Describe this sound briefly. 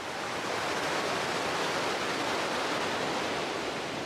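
Sea waves washing onto the shore, swelling and receding.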